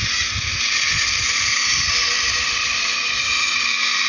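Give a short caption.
Crescent angle band saw, its table tilted to 45 degrees, cutting through a 4x4 wooden block.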